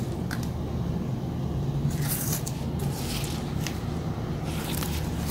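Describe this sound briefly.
Scattered light rustling and scraping from hands handling pepper plants and a plastic plant tag close to the microphone, over a steady low background hum.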